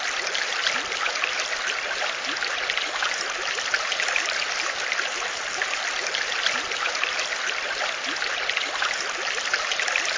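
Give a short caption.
Aquarium bubbling: a steady, unchanging stream of bubbles in water, a dense patter of tiny pops with the odd short rising blip.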